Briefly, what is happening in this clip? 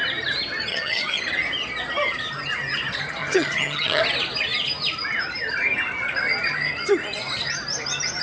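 A dense chorus of caged songbirds singing at once, with a white-rumped shama (murai batu) among them. Many overlapping warbles, trills and whistled glides run on without a break.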